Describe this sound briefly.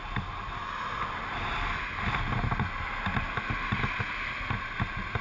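Motorcycle running at low speed, with wind buffeting and crackling on the helmet-mounted microphone.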